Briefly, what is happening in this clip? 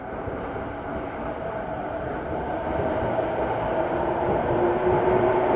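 E217-series electric train pulling out and accelerating past: a continuous rumble of wheels on the rails that grows steadily louder.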